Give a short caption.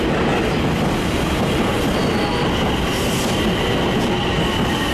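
Train running on the rails.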